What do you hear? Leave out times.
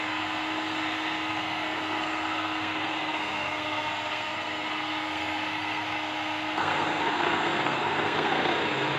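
Electric mixer whipping cream, its motor running with a steady whine.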